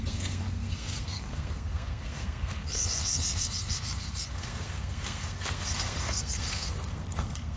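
Outdoor ambience: a steady low rumble with scattered light clicks and a burst of close rustling about two and a half to four and a half seconds in.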